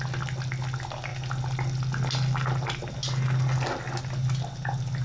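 Thick tomato sauce simmering in a saucepan, with irregular small pops and bubbles as a wooden spoon stirs through it. A steady low hum runs underneath.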